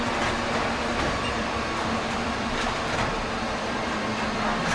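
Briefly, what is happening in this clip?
Amusement-park ride train running along its track with a steady rumble and a steady hum. Faint clicks come now and then from the wheels.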